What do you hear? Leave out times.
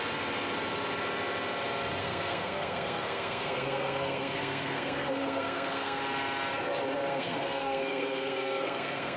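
Alpha 500-ton powder compacting press running as it presses powder metal parts.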